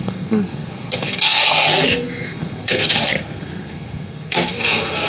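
Flat metal spatula scraping thick, grainy kalakand mixture across a large iron pan in several strokes, with sharp clinks of metal on metal about every second and a half.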